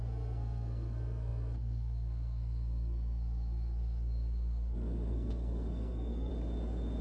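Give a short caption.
Military transport plane's engines droning steadily, heard inside the cabin, with a few sudden small shifts in tone.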